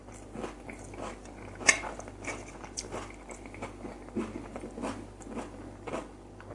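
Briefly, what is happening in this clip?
Close-miked chewing and biting of crispy pan-fried potatoes: a steady run of wet mouth clicks and crunches.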